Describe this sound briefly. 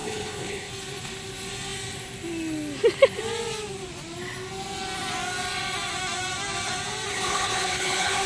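Small quadcopter drone flying.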